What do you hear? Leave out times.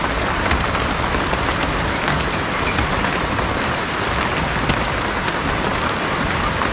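Steady tropical rain falling on dense forest foliage, an even hiss of countless drops.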